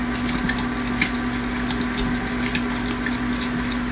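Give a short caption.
Spatula stirring a thin sauce in a glass bowl, with scattered light clicks and taps against the glass, over a steady low hum.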